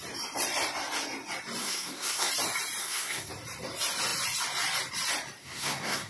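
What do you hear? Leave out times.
High-pressure washer jet spraying water onto a motorcycle: a loud, steady hiss of spray that swells and eases as the jet is swept over the bodywork and wheels.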